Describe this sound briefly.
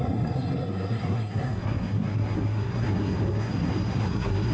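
Freight train of autorack cars rolling past close by: a steady rumble of steel wheels on the rails.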